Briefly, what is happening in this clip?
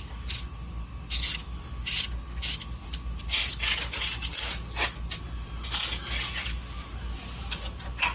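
Hand tools and metal parts being handled and set down on a concrete garage floor: scattered clinks and clicks with short stretches of scraping and rubbing, over a steady low hum.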